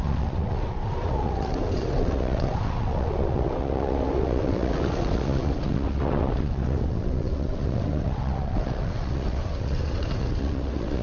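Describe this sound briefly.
Heavy wind noise buffeting the microphone.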